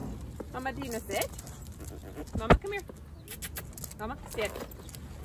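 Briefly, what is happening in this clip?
A young dog's short, high whining cries as it jumps up at its handler.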